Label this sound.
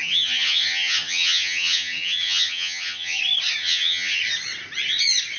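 cage birds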